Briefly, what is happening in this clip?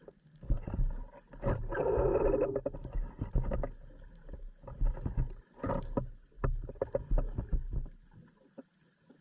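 Underwater ambience around a seabed camera: irregular knocks, crackles and low rumbles of moving water.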